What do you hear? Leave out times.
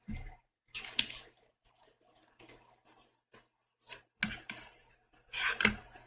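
Paper and fusible-web sheets rustling and sliding on a cutting mat as they are handled, with a few light taps and clicks scattered through.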